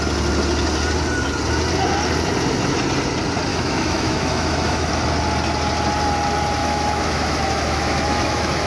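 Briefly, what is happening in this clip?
Caterpillar D6D crawler bulldozer's six-cylinder diesel engine running hard under load.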